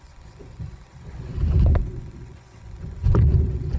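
Two bouts of low knocking and rustling, about a second and a half apart, each ending in a sharp click: a guinea pig moving about inside its plastic hideout on shredded-paper bedding.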